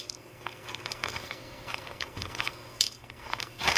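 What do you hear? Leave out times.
Plastic mailer bag crinkling and rustling as it is handled.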